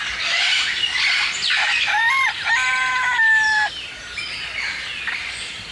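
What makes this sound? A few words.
rooster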